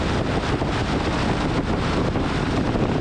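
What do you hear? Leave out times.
Steady wind noise buffeting the microphone, a loud low rumble.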